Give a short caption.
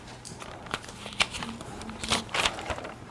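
Paper pages being turned and rustled, with several short rustles.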